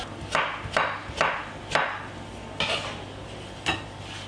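Chef's knife chopping cucumber on a wooden chopping board: four sharp knocks about half a second apart, then two softer knocks.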